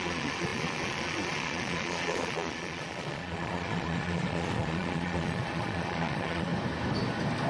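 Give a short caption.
Rajdhani Express train with Tejas coaches running at speed.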